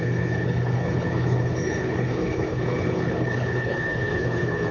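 Vehicle interior noise while driving: the engine and drivetrain running steadily with a low hum and a steady high whine over road noise.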